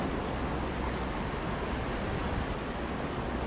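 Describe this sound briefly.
Steady rush of fast-flowing stream water.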